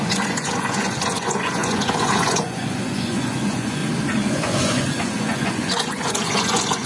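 Milk being poured into a steel saucepan of boiling tea on a gas burner, then the tea bubbling, with a steady hiss. The sound cuts off abruptly near the end.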